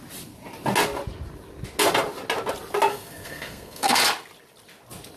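Metal cooking pot and lid clanking: four sharp knocks and clinks about a second apart as the lid comes off the steaming pot and pieces of washed grasscutter meat go in.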